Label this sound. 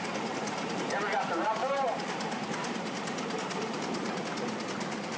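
tractor engine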